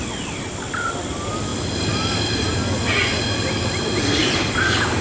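Rainforest ambience: a steady high-pitched insect drone, with short bird chirps and whistles scattered through.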